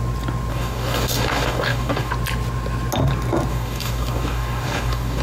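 A person biting into a lemon half and chewing it, a scatter of faint short mouth sounds, mostly between about a half and three and a half seconds in.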